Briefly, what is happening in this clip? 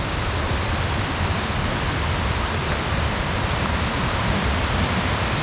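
Steady rush of a waterfall and rocky rapids on a brook, growing gradually louder.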